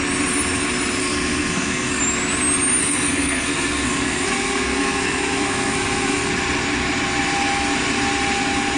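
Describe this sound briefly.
CNC router with a 9 kW air-cooled automatic tool-change spindle running: a steady machine hum with one constant tone throughout.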